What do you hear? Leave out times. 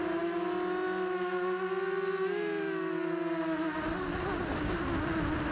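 FPV quadcopter's electric motors and propellers whining, heard through the onboard camera, the pitch rising and falling with the throttle.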